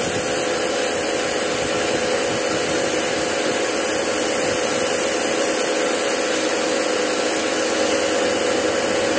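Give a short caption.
A pressure washer's motor running with a steady hum while its water jet sprays with a loud hiss.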